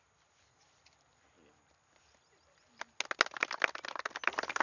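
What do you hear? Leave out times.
A group of people clapping their hands.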